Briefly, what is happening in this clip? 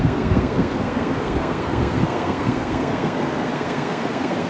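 Steady rushing of a small waterfall pouring into a rock pool and spilling down cascades.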